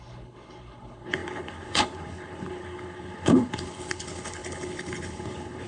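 Two sharp knocks or clicks about a second and a half apart, the second louder, followed by faint rapid ticking.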